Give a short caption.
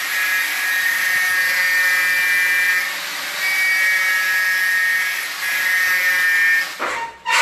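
Angle grinder grinding the floor, scraping off old tile adhesive.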